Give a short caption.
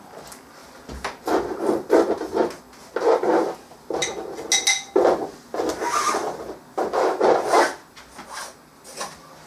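Paint tools scrubbing and scraping over a large canvas.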